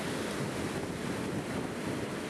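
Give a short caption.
Ocean surf washing steadily, with wind buffeting the camcorder microphone into a constant low rush.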